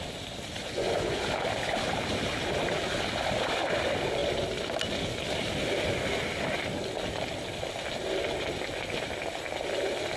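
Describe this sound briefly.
Mountain bike tyres rolling through wet mud and puddles, a continuous splashing, sloshing noise that swells and fades as the wheels hit water, with a few sharp knocks from the bike over bumps.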